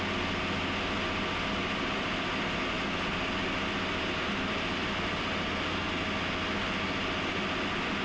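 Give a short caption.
Cummins ISMe-335E-30 six-cylinder diesel engine (10.8 litres, Euro 3) of a Transbus Trident III bus running under way.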